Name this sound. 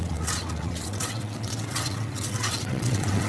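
bearing rollers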